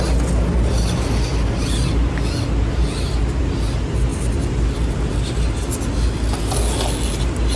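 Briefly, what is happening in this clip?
Axial SCX24 micro RC crawler climbing a dirt and rock slope: its tyres scrape and crackle over dirt and stones in short scratchy bursts several times, over a steady low rumble.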